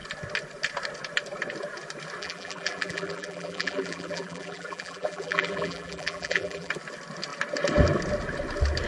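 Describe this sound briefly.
Underwater sound picked up through an action camera's waterproof housing: a steady hum with constant fine crackling clicks, and a few dull low thumps.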